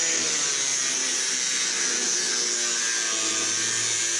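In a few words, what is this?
angle grinder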